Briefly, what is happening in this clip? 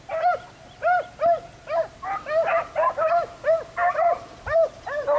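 Pack of Basset Fauve de Bretagne scent hounds giving tongue on a rabbit's trail, high yelping barks.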